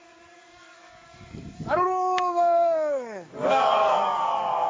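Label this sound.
group voices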